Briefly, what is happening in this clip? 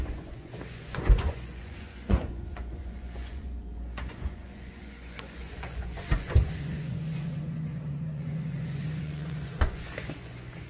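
Refrigerator door being pulled open and swung shut by hand, with several dull thumps.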